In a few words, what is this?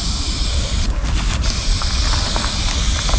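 spray can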